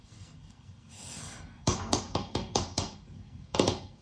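Light clicks and taps of long acrylic nails and tarot cards against a wooden tabletop as the cards are handled, coming in two quick runs from about two seconds in.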